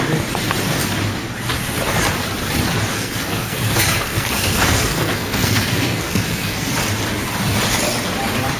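Scalextric slot cars running on a multi-lane track: a steady whir of small electric motors, with a brief louder pass about three and a half seconds in.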